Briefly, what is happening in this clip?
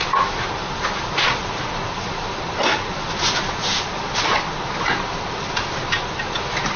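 Scattered light metal clinks and taps, irregularly spaced, from small metal parts and tools being handled in toy-restoration work.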